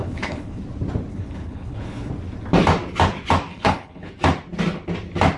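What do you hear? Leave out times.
Hammer driving nails into a wooden stud frame overhead. A few light taps come first.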